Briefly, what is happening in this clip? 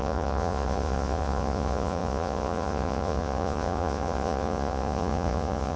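Wheat threshing machine running loud and steady as sheaves are fed through it, separating the grain from the straw, with a constant low engine hum beneath the machinery.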